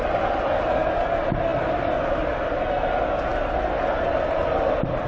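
Steady murmur of an arena crowd, with two sharp thuds about three and a half seconds apart as darts strike the dartboard.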